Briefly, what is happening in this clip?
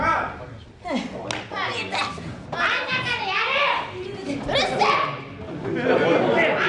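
Women shouting and crying out during a pro wrestling bout, broken by several sharp thuds of impacts in the ring.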